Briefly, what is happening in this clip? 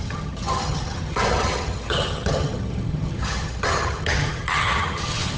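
A short piece of prefinished parquet plank set down and knocked against the wooden floor several times, giving about six sharp wooden clacks with a short ring after each.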